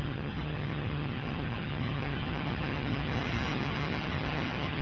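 JNR Class EF65 electric locomotive creeping into a station platform: a steady rumble and hiss of the locomotive and its wheels on the rails, growing a little louder as it draws near, with a brief faint high hiss about three and a half seconds in.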